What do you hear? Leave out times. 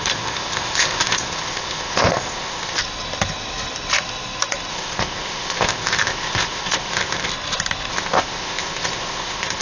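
Hard plastic body shell of an RC scale Jeep JK being handled and worked on at a bench.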